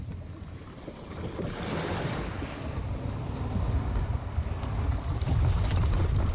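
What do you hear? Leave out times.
Wind buffeting a kayak-mounted camera's microphone in an uneven low rumble.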